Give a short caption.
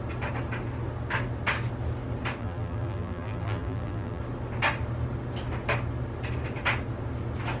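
Scattered light knocks and clicks as a wooden cut-out sign is held, shifted and pencil-marked against a wooden shelf unit, over a steady low hum.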